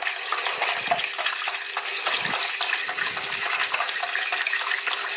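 Silicone-coated balloon whisk beating a thin custard mixture in a ceramic bowl: fast, steady sloshing with rapid clicking of the wires against the bowl.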